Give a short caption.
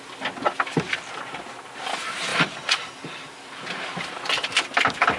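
Truck cab door being opened and the driver climbing in, with a string of clicks and knocks.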